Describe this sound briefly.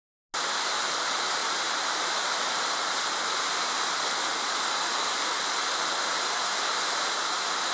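Birds calling.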